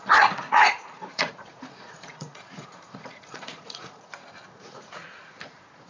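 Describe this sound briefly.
Puppy play barking.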